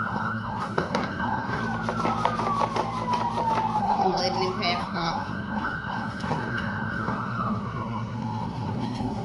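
Emergency vehicle sirens: a slow wail that rises for about two seconds and falls for about three, twice over. A faster yelping siren overlaps it for the first half, then stops. Close by, cards and a cardboard box rustle and click over a steady low hum.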